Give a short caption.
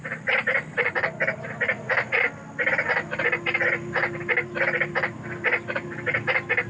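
A chorus of frogs croaking.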